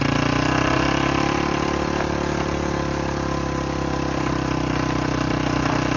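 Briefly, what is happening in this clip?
Engine of the vehicle towing the sled running at a steady cruising speed.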